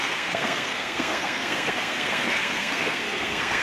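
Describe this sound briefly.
Floodwater rushing steadily across a submerged road and spilling over its edge: a continuous, even rush of flowing water.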